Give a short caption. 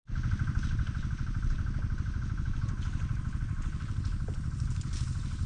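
A small engine running steadily.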